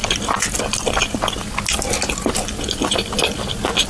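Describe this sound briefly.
Eating sounds of luchi (puffed deep-fried flatbread) being torn by hand, mopped through meat curry and chewed: irregular wet clicks, smacks and soft crackles throughout, over a faint steady hum.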